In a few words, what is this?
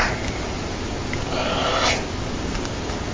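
saw blade adapter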